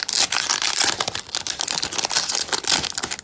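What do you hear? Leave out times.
Plastic wrapper of a Donruss football card pack being torn open and crinkled: a busy run of crackles and rips.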